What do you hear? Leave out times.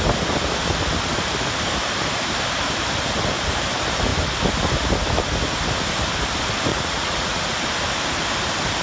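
The Iguazu Falls, a vast mass of water plunging into the gorge: a loud, steady rush of noise with a deep rumble underneath.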